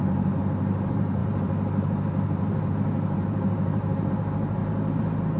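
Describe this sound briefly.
Cessna 172S's four-cylinder Lycoming engine and propeller droning steadily on final approach, heard inside the cabin.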